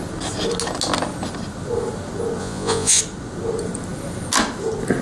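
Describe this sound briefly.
Irregular small clicks and taps of plastic and metal as a laptop motherboard is worked free of its plastic case with a small screwdriver and fingers.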